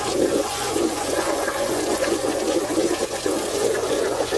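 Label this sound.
garden hose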